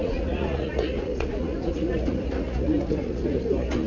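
Spectators chattering in the background at an outdoor ballfield, with a few sharp clicks.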